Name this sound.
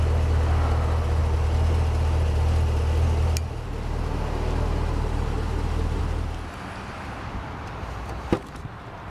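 vehicle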